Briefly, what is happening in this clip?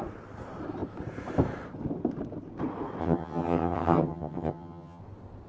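Cardboard boxes being handled and opened.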